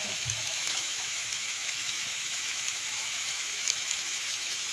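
Sliced carrot, green beans and onion sizzling in hot oil in a pan: a steady crackling hiss of frying. A few brief ticks about four seconds in come as shredded cabbage drops into the pan.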